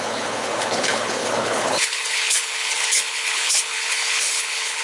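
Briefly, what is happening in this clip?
Cordless drill/driver backing screws out of a box fan's metal wire guard, with scraping and rubbing against the guard and sharp clicks.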